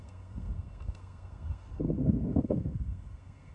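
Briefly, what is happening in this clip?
Stunt scooter rattling and clinking as it is rocked and shaken by hand at the bars and clamp.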